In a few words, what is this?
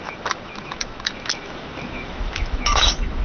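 machete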